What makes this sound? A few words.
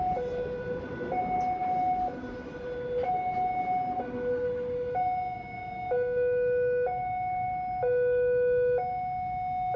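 level crossing alarm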